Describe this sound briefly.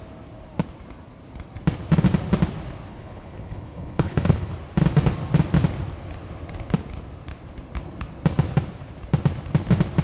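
Fireworks display.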